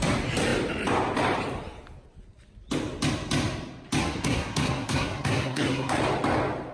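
Steady hammering, about three blows a second, with a short pause a little under two and a half seconds in. The blows come while a worker is fitting a glass door frame, and each blow rings on briefly in the bare room.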